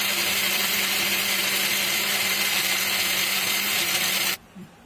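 Electric mixer grinder (mixie) motor running at full speed, blending frozen banana pieces and milk in its jar: a loud, steady whir over a steady hum that cuts off suddenly about four and a half seconds in.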